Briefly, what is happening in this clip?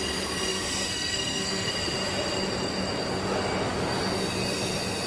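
Freight train of double-stacked intermodal container cars rolling past, a steady rumble of wheels on rail. Over it, several high steel-wheel squeals keep starting, stopping and changing pitch.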